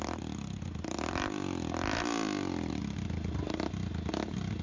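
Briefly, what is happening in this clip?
Suzuki Gixxer SF's single-cylinder engine running loud through a freshly fitted aftermarket SC Project-style slip-on exhaust. The throttle is blipped a few times.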